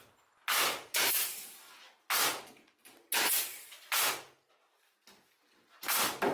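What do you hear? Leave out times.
Pneumatic nail gun firing into beadboard ceiling boards: about a dozen sharp, separate shots at an irregular pace, each a quick pop of air and nail.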